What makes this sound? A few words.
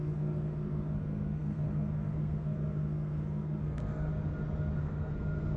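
ferry engine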